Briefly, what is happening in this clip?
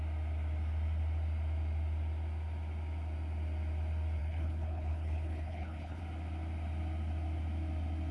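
Diesel engine of a loaded Hino truck labouring up a steep hairpin climb.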